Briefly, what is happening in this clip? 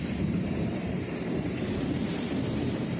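Heavy tropical rain pouring steadily.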